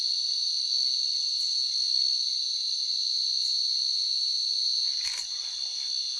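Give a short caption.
A chorus of night insects, one steady shrill drone.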